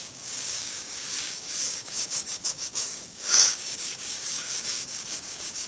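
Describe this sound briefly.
A crumpled white wipe rubbed back and forth across a plastic cutting mat, a steady scrubbing hiss.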